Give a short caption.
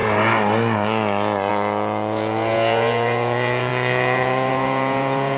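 Alfa Romeo hillclimb car's engine pulling hard out of a hairpin and accelerating away uphill.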